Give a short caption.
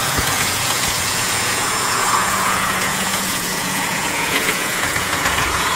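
HO-scale Alco RS-1 model diesel locomotive running on the track, a DC model with no sound decoder: a faint whir from its small electric motor and wheels rolling on the rails, the pitch drifting slowly up and down.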